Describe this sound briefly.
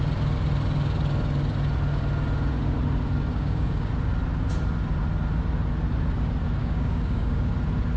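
Heavy diesel engine of a semi truck idling steadily, with a low, even pulsing drone.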